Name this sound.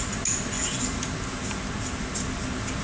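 metal parts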